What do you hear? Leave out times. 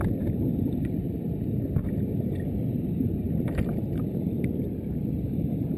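Muffled rushing and bubbling of water heard by a submerged camera, a steady low noise.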